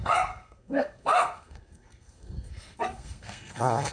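Small dog barking: about five short, high-pitched barks at uneven spacing, the last one near the end longer than the rest.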